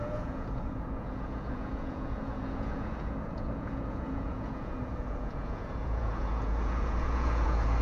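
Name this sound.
truck engine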